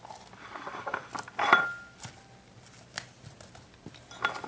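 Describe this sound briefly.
Fluffy slime being dug out of a plastic jar and kneaded by hand: small wet squelches and crackling air-pocket pops.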